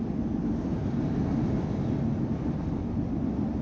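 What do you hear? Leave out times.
CTA Blue Line rapid-transit train heard from inside the car while running at speed.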